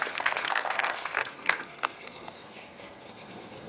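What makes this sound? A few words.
applause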